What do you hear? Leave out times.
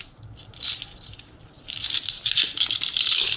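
Small plastic pots of glitter, beads and sequins being clicked open, tapped and shaken out onto slime in a glass dish: a scattered run of sharp clicks and taps.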